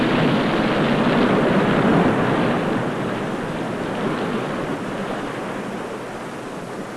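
Surf rushing and washing over intertidal rocks. It swells to its loudest about one and a half seconds in, then slowly fades.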